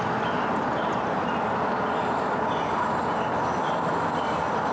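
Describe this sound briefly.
NJ Transit River Line Stadler GTW diesel light-rail railcars running with a steady engine drone, with birds chirping.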